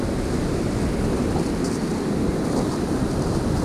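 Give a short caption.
Surf breaking and washing up the beach, with wind buffeting the microphone; a steady rushing noise that stays even throughout.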